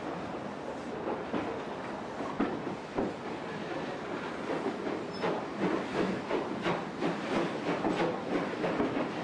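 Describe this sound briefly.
Train coaches rolling on the rails, heard from a carriage window: a steady rumble with wheels clicking and clattering over rail joints.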